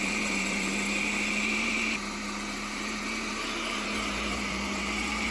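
Countertop blender motor running steadily, grinding rolled oats into oat flour. Its level drops a little about one and a half seconds in.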